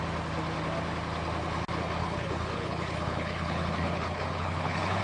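Six-wheel-drive trial truck's diesel engine running steadily under load as it crawls over the course, its note a little louder near the end.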